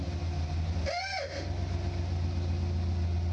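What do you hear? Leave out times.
1994 Ford F-150's engine running from a cold start at 19 °F, heard at the exhaust tip.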